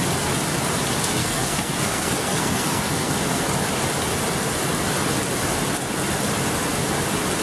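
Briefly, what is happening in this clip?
Steady rush of water falling and splashing off a large steel overshot waterwheel, with no beat or pause.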